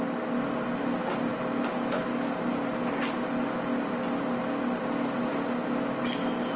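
A steady electrical hum with a pulsing low tone under it, broken by a few light clicks and knocks.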